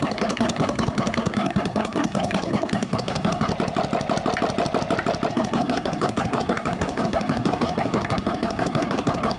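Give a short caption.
Small model flame-eater (vacuum) engine running on its gas flame, its crank and valve gear making a rapid, even clatter, with a steady hum beneath it.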